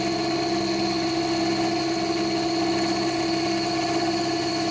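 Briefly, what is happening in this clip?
Chinese mini lathe running steadily under power while a boring tool takes light cuts forming an internal cone in the spinning mandrel: a steady mechanical whine made of several fixed tones.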